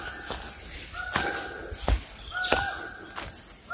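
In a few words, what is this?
bird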